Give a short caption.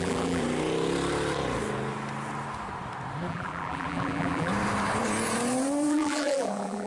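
Sports cars, among them a Mercedes-AMG GT and a Lamborghini Huracán, accelerating hard away one after another. Their engines rev up sharply and shift up through the gears several times, with loud exhaust.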